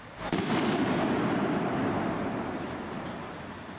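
The titanium salute of a Spanish volador de trueno rocket bursting overhead: one sharp bang about half a second in, followed by a long rumbling echo between tall buildings that fades over about three seconds.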